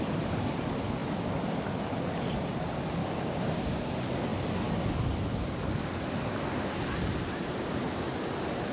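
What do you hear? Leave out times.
Steady, even outdoor rushing noise with no distinct events.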